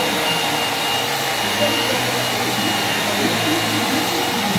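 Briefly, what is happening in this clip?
Angle grinder with a polishing pad running at speed along the edge of a granite countertop, a steady motor noise with a thin high whine over it.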